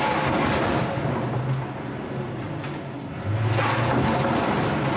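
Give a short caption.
A truck's engine revving hard in repeated surges, rising in pitch each time, as the truck is driven again and again into a bank's front to ram-raid its cash machine, with crashes of impact between the surges.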